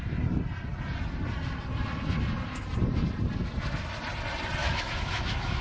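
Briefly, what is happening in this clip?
Radio-controlled model jet flying past overhead.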